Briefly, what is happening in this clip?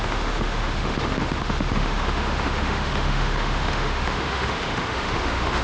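Heavy rain falling steadily, a dense, unbroken hiss of drops on the ground and surfaces. A low rumble comes and goes underneath.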